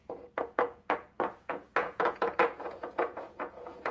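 Painted wooden nativity figures knocked along a wooden tabletop in a walking rhythm, about three taps a second.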